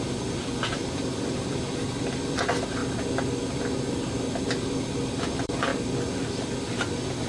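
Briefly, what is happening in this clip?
Aluminium foil wrapper of a processed-cheese block crinkling as it is handled and peeled back.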